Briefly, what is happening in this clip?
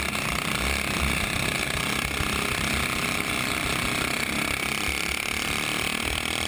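Flathead single-cylinder racing kart engine running hard, recorded onboard, its pitch rising and falling as the kart goes through the turns, with the engines of the surrounding karts mixed in.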